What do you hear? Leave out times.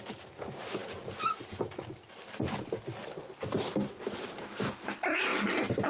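A litter of American Bully puppies jostling together: scuffling, scratching and rustling on plastic-backed puppy pads, with small puppy whimpers.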